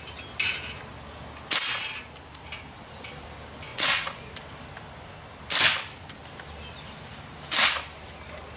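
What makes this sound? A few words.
air rifle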